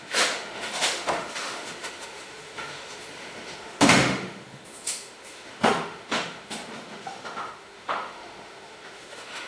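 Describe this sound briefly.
A bristle brush scrubbing oil paint onto a stretched canvas on an easel, giving short scratchy strokes with the odd soft knock of the canvas.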